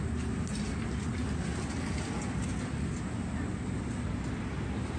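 Steady road traffic noise, low and even, with a few faint clicks over it.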